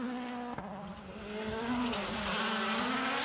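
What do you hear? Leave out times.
Rally car engine on a gravel forest stage, revving hard and climbing and dropping in pitch again and again through gear changes, with a few sharp cracks.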